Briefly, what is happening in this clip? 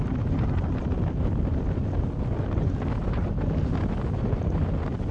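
Wind buffeting the microphone on a 26-foot Cheetah Wildcat powerboat running at cruising speed, with the boat's engine and the hull running through choppy water underneath. Steady throughout.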